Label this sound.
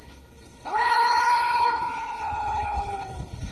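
cat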